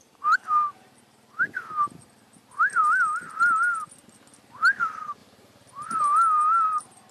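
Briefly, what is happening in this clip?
A person whistling close by: a string of short rising-and-falling notes and warbling phrases, about fifteen in all, with brief gaps between them.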